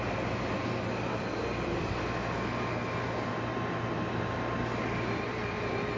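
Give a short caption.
Rush Model 380 drill grinder running, its wheel grinding a drill point held in the chuck.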